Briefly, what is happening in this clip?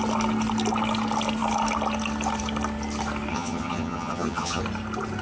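Countertop water dispenser running a thin stream of water into a plastic tumbler, splashing steadily, with a constant hum underneath.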